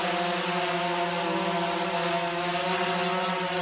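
DJI Phantom 3 Professional quadcopter hovering, its four motors and propellers giving a steady buzz at a constant pitch.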